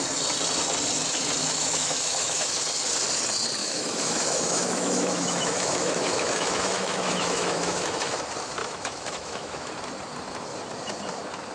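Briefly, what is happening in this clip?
OO gauge model train running along the layout track: a steady hum and rumble with wheel clicks.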